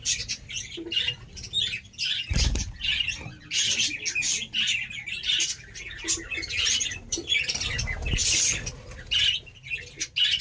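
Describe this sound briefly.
Budgerigar colony chattering: many budgies warbling and squawking in quick, overlapping calls.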